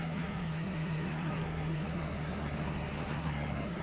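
Solis 26 compact tractor's diesel engine running steadily as the tractor drives, heard from the driver's seat.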